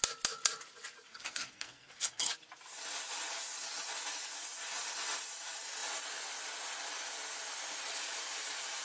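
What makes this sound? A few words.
hammer and torch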